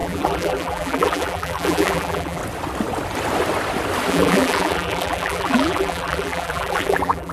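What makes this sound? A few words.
ocean waves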